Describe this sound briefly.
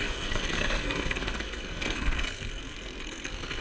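Off-road dirt bike engine revving up and down, its pitch rising and falling over and over.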